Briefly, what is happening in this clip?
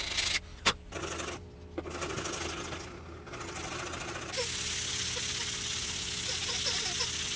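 Hand sanding of a maple letter opener blade on sandpaper.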